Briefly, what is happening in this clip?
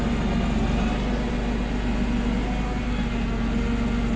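Homemade wheel loader's engine running steadily under load as the machine drives through snow.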